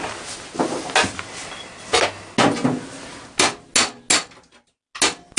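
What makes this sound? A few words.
drill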